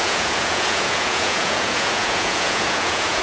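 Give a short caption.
Several swimmers splashing through freestyle lengths, a steady wash of churning water that echoes round an indoor pool hall.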